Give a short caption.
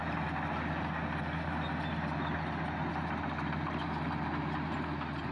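Komatsu D85E-SS crawler bulldozer's six-cylinder diesel engine running steadily under load as the dozer pushes soil with its blade.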